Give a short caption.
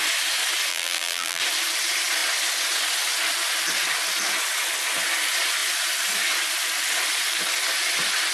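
Beef strips and pineapple chunks sizzling in a stainless steel wok, stirred with a metal spatula.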